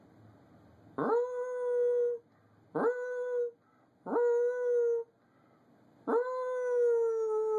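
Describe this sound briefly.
Chihuahua howling.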